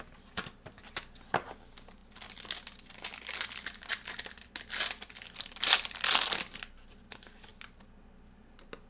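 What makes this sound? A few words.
shrink wrap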